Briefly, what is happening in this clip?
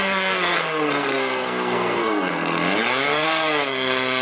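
Portable fire pump engine running at high revs.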